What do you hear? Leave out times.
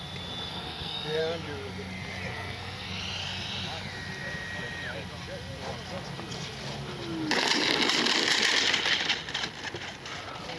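Electric ducted fan of an RC jet (80 mm 12-blade fan on an inrunner brushless motor) whining in flight, its high tone stepping up and down as the throttle changes.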